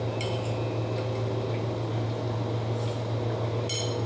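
A metal spoon clinks against a plate about half a second in and twice near the end, with a brief ringing, over a steady low hum.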